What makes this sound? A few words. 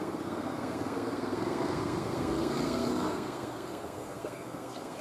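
vehicle engine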